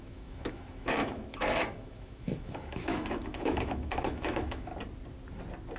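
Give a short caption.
A 1/4-inch hand nut driver backing screws out of a washer's sheet-metal access panel: faint, irregular clicks and short scrapes as the screws turn in the metal.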